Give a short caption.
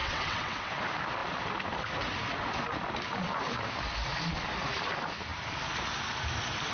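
Steady hiss of tyres running through standing water on a rain-soaked road, with splashing spray, heard from a moving vehicle in traffic.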